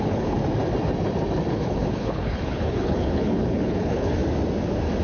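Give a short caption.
Freight train rolling past at close range, a long string of cars with steel wheels clicking and clattering over the rail joints.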